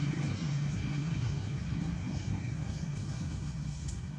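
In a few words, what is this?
engine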